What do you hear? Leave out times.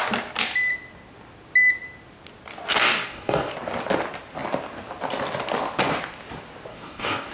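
Fieldpiece SC440 clamp meter beeping: about seven short, high single-pitch beeps, unevenly spaced.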